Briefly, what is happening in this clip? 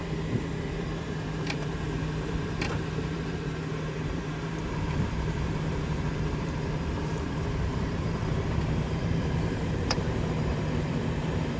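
Van driving slowly on a rough, overgrown road, heard from inside the cabin: a steady low engine hum with tyre and road noise, and a few brief sharp clicks or rattles.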